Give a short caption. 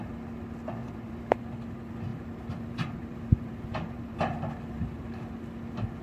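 An idling engine holds a steady low hum.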